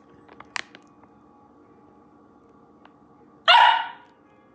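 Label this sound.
dog bark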